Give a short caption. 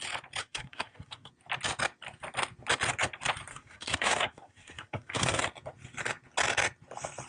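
Scissors cutting through a sheet of wrapping paper: a quick, uneven run of snips with the paper crinkling and rustling.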